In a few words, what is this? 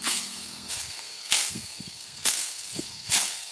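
splashing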